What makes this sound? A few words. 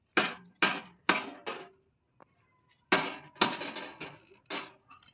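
hammer on anvil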